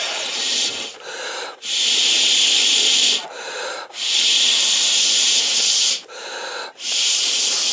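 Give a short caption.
Short blasts of compressed air from an air hose, blowing out the pilot and burner area of an old gas furnace whose pilot keeps going out.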